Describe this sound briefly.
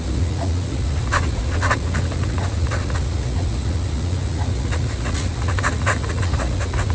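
A pen scratching on paper as Chinese characters are handwritten: short, irregular strokes of faint scratching, over a low steady hum.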